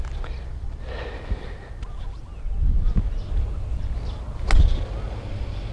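A 7-iron striking a golf ball off the grass: a single sharp click about three-quarters of the way through.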